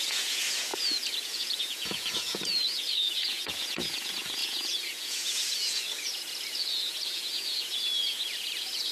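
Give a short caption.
Small songbirds chirping and twittering continuously, many short rising and falling calls overlapping, with a few sharp clicks and knocks.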